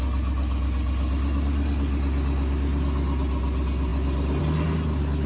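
Off-road vehicle's engine running steadily at low trail speed, heard from inside the cab; its note changes about four and a half seconds in.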